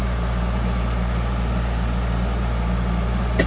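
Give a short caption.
Steady low electrical hum.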